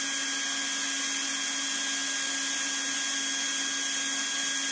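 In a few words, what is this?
vacuum cleaner motor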